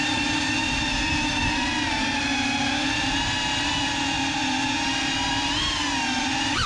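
GEPRC CineLog 35 cinewhoop's brushless motors and ducted propellers whining in flight, a steady buzzy tone with many overtones. The pitch dips briefly about five and a half seconds in and swoops up and down near the end as the throttle changes.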